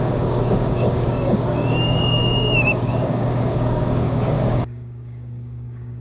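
Auto repair shop background noise with a steady low hum, and a high squeal lasting about a second around one and a half seconds in. About four and a half seconds in it drops abruptly to a much quieter room with only a faint electrical hum.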